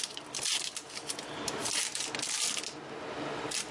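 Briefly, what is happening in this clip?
Foil trading-card pack wrappers crinkling and cards rustling as they are handled, in a run of short, sharp bursts.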